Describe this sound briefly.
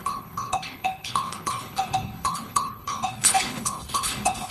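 African grey parrot giving a few harsh calls.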